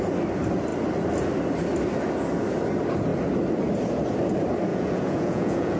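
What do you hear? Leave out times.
Metro train running, heard from inside the carriage: a loud, steady noise of wheels on rails and running gear.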